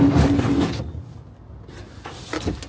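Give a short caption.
Large cardboard box being slid up and off a rolling metal tool cabinet.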